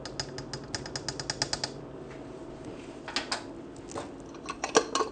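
A quick run of light metallic clicks, about nine a second for a second and a half, then a few scattered clicks: a metal measuring spoon tapped against the rim of a slow cooker's crock to knock off the flour.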